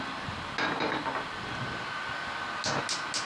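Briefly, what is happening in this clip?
A stainless steel saucepan knocking and clanking as it is set onto a gas stove's grate.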